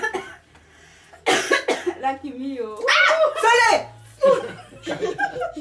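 Several people laughing and shrieking in bursts, with no words; the loudest, highest-pitched burst comes about two and a half seconds in and lasts about a second.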